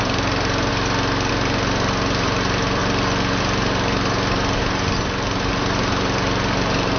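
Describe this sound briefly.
Petrol rotary lawnmower engine, just pull-started on choke, running steadily at speed.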